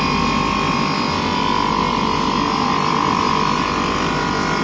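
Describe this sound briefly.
Machinery of a large-diameter PVC pipe extrusion line running: a steady mechanical din with a high, steady whine over it.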